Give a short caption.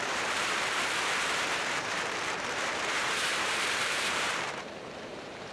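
Steady rushing wind noise from air streaming over a camera mounted on a DG-100 sailplane in gliding flight, with no engine.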